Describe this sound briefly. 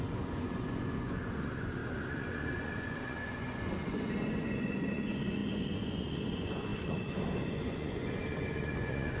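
Honda CR250R two-stroke dirt bike engine running on the move, with heavy wind rush on the helmet-mounted microphone; the engine note holds.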